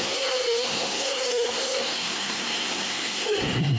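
Electric angle grinder with a cut-off wheel running at full speed, cutting through a taped PTFE (Teflon) fuel line, its whine dipping slightly a couple of times as the tube meets the wheel. About three and a half seconds in it is switched off and the whine falls away as the wheel spins down.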